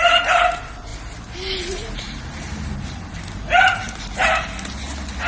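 A dog barking: about five short barks, a quick pair, then single barks a few seconds later.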